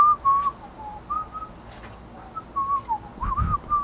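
A person whistling a short, wandering tune in a series of brief notes, with a low bump about three and a half seconds in.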